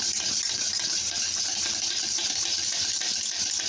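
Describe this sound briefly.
Wire balloon whisk beating softened butter by hand in a stainless steel bowl: a fast, steady scraping and clinking of the wires against the metal as the butter is creamed pale.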